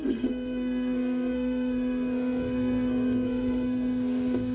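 Printrbot Simple Metal 3D printer's stepper motors whining steadily at one pitch as the printer moves through its start-up homing routine, with a brief wobble in pitch about half a second in.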